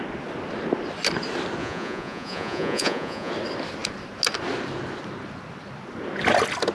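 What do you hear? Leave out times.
Water lapping against a kayak hull, with a scatter of sharp clicks and knocks from handling a spinning rod and reel.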